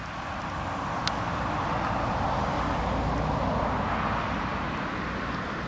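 Steam train passing by: a steady rolling rumble that swells to a peak about halfway through and then fades away, with one brief sharp click about a second in.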